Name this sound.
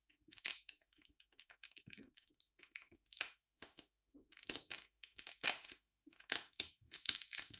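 battery adhesive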